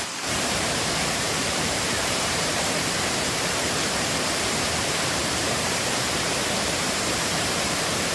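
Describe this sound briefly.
Water rushing and splashing over shallow rock cascades of a forest waterfall: a loud, steady roar of white water.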